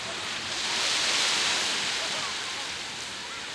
This is the sound of Weymouth beach approaching dusk, recording the sea gently encroaching further inward.